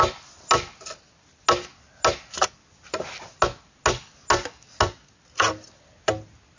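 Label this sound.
tool strikes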